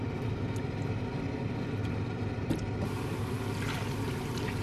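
Water pouring from a jug into a pan of blanched beef knee pieces, splashing onto the meat; the pour gets louder and fuller from about three seconds in. A steady low hum runs underneath.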